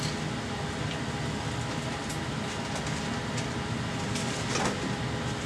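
Steady low rumble of an indoor shooting range's ventilation system, with a faint steady hum and a few faint clicks; no shot is fired.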